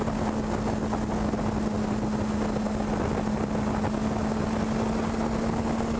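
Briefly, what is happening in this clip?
Suzuki GSX sportbike engine holding a steady drone at cruising speed, under heavy wind rush buffeting the microphone.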